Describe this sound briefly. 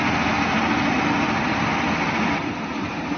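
Sinotruk HOWO 6x4 tipper truck's diesel engine running as the truck drives off.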